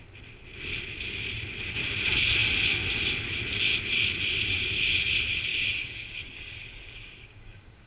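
Skis sliding and scraping over packed snow on a downhill run: a hissing swish that builds about half a second in, is loudest in the middle and fades away near the end. A low wind rumble on the microphone sits underneath.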